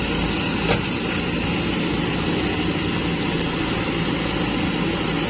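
JCB backhoe loader's diesel engine running steadily while the backhoe arm is worked, with two short knocks, one about half a second in and one near the end.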